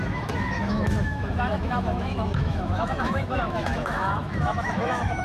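A volleyball struck twice with sharp slaps about a second and a half apart, amid the shouting voices of players and onlookers.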